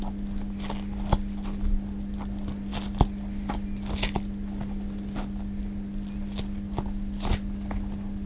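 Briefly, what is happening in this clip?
Gloved hands press together the glued edges of a piece of foam, making scattered small sticky crackles and taps over a steady low hum.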